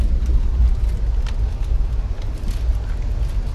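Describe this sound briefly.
Steady low rumble of a passenger train coach running on the rails, heard from inside the cabin, with a few faint clicks.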